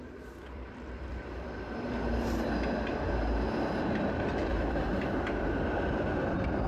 Soundscapes > Urban
Tram passing Recording 11
Rail, Tram